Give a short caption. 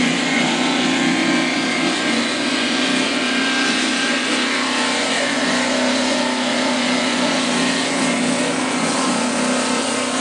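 Wood sawdust-making machine running steadily.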